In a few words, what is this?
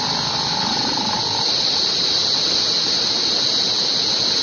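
insects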